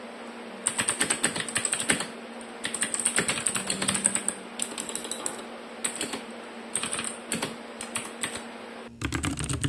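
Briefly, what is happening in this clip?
Mechanical keyboard typing, quick runs of clacking keystrokes with short pauses.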